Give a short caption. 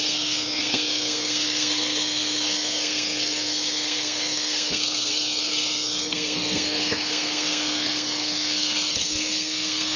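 Vacuum cleaner running steadily as its hose nozzle sucks dust out of a sliding window track.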